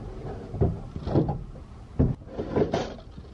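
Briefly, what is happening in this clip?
Irregular knocks and clatters of tools and cases being moved and set down on plywood van shelving.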